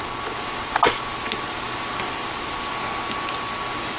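Small hand tools and wiring parts being handled at a car's under-hood fuse box, making sharp clicks: one louder click about a second in, a lighter one just after, then a few faint ticks, over a faint steady high tone.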